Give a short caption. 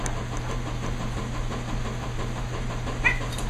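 A steady low hum of room noise, with a few faint knocks and rustles now and then.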